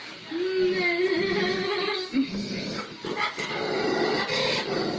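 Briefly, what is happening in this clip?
Labrador retriever making a string of short grunts.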